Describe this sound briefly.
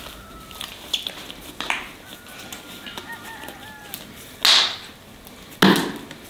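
Irregular sharp knocks and thumps of bread dough being worked on a table with a rolling pin and hands, with hens clucking faintly in the background.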